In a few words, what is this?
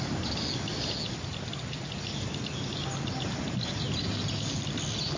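rooster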